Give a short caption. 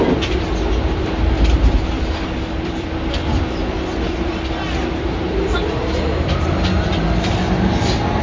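Electric drive whine of a Mercedes-Benz eCitaro G articulated electric bus, heard from inside the cabin over road rumble and a steady hum.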